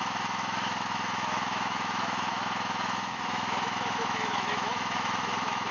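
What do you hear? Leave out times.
Small petrol engine of a hydraulic power pack running steadily at constant speed, driving the CPT pusher's hydraulics as the cone rods are retracted.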